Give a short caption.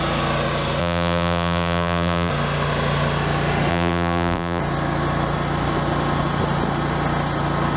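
Kohler two-cylinder gas engine of a 2014 Grasshopper 225K zero-turn mower, running steadily.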